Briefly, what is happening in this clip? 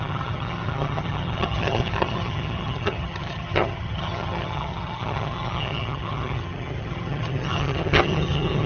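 Axial SCX10 II RC rock crawler's electric motor and gears whining, the pitch rising and falling with the throttle as it crawls, over a steady low rumble. A few sharp knocks cut in.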